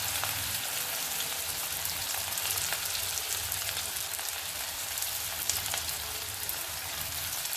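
Batter-coated cauliflower florets deep-frying in hot oil in an iron kadai: a steady sizzle with fine crackles as more pieces are dropped in one by one.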